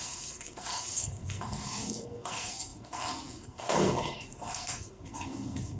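Rustling and bumping of toys and a handheld phone being carried, with one sharp knock about three and a half seconds in.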